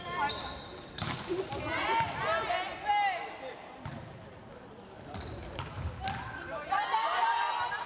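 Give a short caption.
Volleyball play in a sports hall: a series of sharp ball contacts and bounces on the court, mixed with players' voices calling and shouting.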